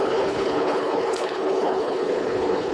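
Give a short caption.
Radio-controlled skip-loader truck's motors running with a steady whine as its arms lift a loaded skip.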